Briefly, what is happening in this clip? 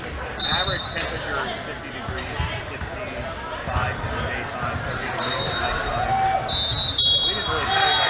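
Volleyball gym noise in a large, echoing hall: many players' voices overlapping.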